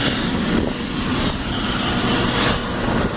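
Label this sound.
engine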